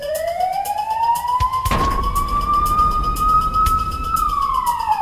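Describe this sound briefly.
Emergency vehicle siren in a slow wail.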